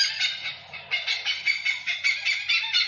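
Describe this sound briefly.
Hornbills calling.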